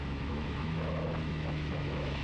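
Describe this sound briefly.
Benelli TNT 300 motorcycle's 300 cc parallel-twin engine through its stock exhaust, on the move: the engine note climbs and falls repeatedly as the bike accelerates and slows.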